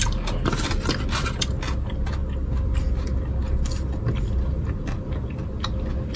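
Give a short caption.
Someone eating a bowl of sundae gukbap (Korean pork and blood-sausage soup): chewing.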